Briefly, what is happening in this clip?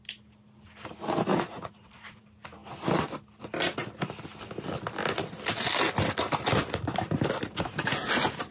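Packaging being opened by hand for an unboxing.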